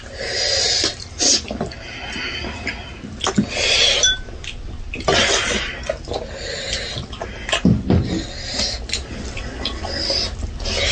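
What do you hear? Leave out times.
Eating sounds from rice and spicy chicken eaten by hand: chewing, lip smacks and slurps, with scattered sharp clicks from fingers and food against steel plates.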